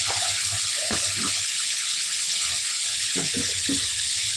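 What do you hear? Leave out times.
Soya chunks and vegetables sizzle in a non-stick kadhai while a perforated metal skimmer spoon stirs and scrapes through them.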